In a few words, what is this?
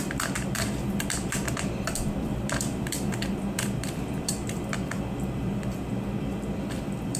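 tapping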